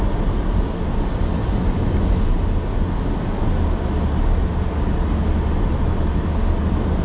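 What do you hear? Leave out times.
2024 Porsche Cayenne on the move: steady, deep road and engine noise with no break.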